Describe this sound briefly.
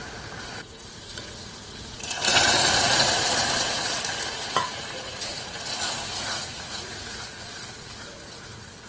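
Sugar syrup boiling in a stainless steel pot as it turns to caramel.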